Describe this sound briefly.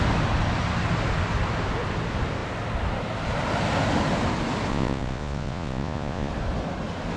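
Small ocean waves breaking and washing up the sand.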